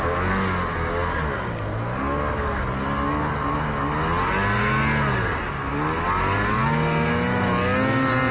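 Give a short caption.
Snowmobile engine working hard through deep powder snow, revving up and dropping back again and again, with two long stretches held at high revs.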